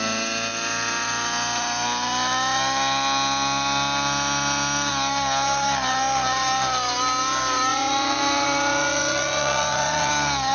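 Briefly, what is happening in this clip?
Align T-Rex 700 Nitro RC helicopter's two-stroke glow engine running at high revs.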